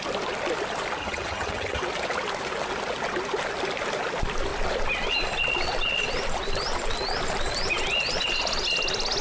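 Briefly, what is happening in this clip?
Shallow river water running over a weir, a steady rushing hiss.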